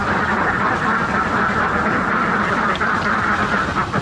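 A flock of domestic ducks quacking nonstop, many calls overlapping.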